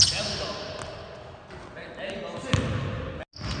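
Basketball being dribbled on a hardwood gym floor, the bounces echoing in a large hall. The sound drops out for an instant shortly before the end.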